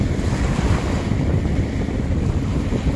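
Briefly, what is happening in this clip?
Wind buffeting the microphone, the loudest sound, over small waves lapping and washing up on a sandy beach.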